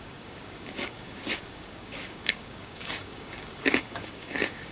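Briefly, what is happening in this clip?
Close-miked chewing and crunching of crisp cookie and chocolate candy pieces.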